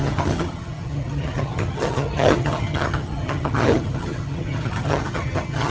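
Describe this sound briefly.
Green cohesive vet wrap being unrolled and wound around a dog's bandaged foreleg, a run of short crackles and rustles, over a steady low room hum.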